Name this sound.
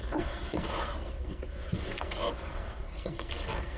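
kitchen utensils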